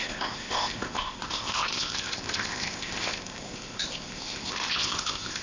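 Champagne being poured into a glass flute, fizzing and foaming, with a few light ticks.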